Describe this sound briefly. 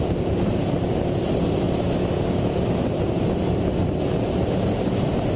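Motorcycle engine running at a steady cruising speed, a constant drone whose pitch shifts slightly now and then, under heavy wind and road rush on the microphone.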